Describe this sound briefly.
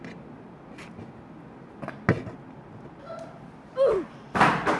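Cardboard pizza boxes being opened and handled.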